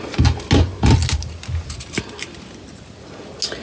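Handling noises on a craft table: a few low knocks and clicks in the first second and a half as a Bosch Gluey hot glue pen is set down, then faint rustles of paper flowers being pressed into place, with one sharp click near the end.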